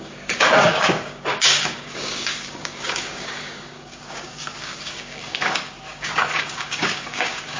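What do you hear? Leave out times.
Handling noises: a series of knocks and paper rustling as a printed catalog is picked up and its pages leafed through, over a faint steady hum.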